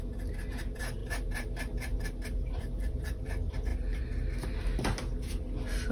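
Small paintbrush loaded with undiluted acrylic scratching across a wood panel in quick, faint strokes, several a second, with a small tap about four and a half seconds in.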